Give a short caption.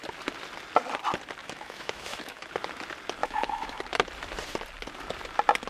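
Light rain falling in scattered pattering drops, mixed with soft clicks and scrapes of a knife and fingers gathering chopped chili off a wooden plate.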